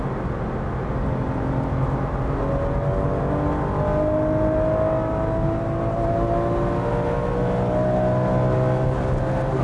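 Porsche 996 GT3's naturally aspirated flat-six, heard from inside the cabin at speed, its note climbing slowly and steadily as the car accelerates, then dipping briefly near the end before picking up again.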